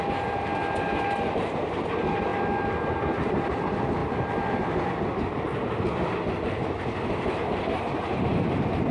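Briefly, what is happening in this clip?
Indian Railways express train running through a station at speed.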